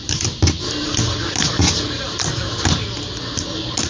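Pink slime being kneaded, pressed and stretched by hand, giving off irregular sharp clicks and pops, about a dozen of them.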